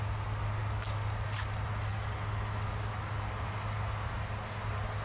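Steady low background hum, with two faint clicks about a second and a half and one and a half seconds in.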